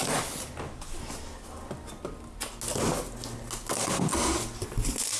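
Packaging being pulled out and handled inside a cardboard box: irregular scrapes, rustles and knocks, with several louder ones in the second half.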